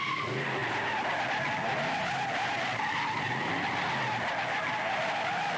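Car engines racing, with tyres screeching; the sound cuts off suddenly near the end.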